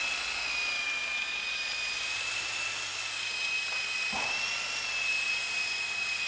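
Art-Tech 400-class coaxial electric RC helicopter hovering in place: a steady high whine from its electric motors and gearing, slightly wavering in pitch, over the low whir of its two counter-rotating rotors.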